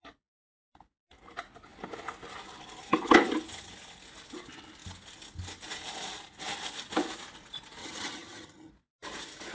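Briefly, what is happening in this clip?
Handling noise from unpacking a metal espresso dosing cup: cardboard box flaps and plastic wrapping rustling and crinkling.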